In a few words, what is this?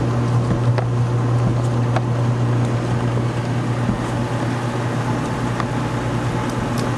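gelato machine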